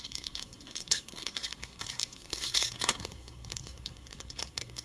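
Foil wrapper of a Magic: The Gathering booster pack crinkling and tearing as it is pulled open by hand, in a run of sharp crackles.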